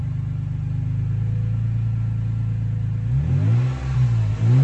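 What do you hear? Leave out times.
Toyota Tacoma TRD Pro's 3.5-litre V6 heard through its side-exit exhaust: two quick revs from idle.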